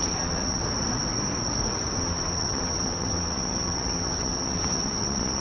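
Night insects trilling in a steady, unbroken high-pitched drone over a low background rumble.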